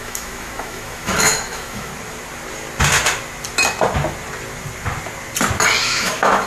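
Glass bottles, a drinking glass and tableware knocking and clinking on a tabletop: about five separate knocks, the loudest near the end.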